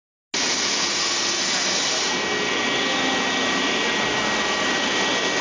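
STARVISION AC5 CNC machine running its automatic head change, the changer mechanism moving an attachment head with a steady mechanical whirr and a constant whine, starting about half a second in. A high hiss over it eases off after about two seconds.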